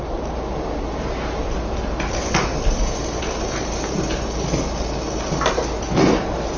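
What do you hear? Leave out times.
Scattered taps, clicks and plastic crinkles from laminating pouches and cardstock being handled and fed through a Scotch thermal laminator, over a steady low hum.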